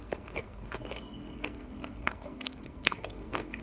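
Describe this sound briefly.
A person chewing a mouthful of Philadelphia sushi roll close to the microphone, with many short sharp mouth clicks and smacks.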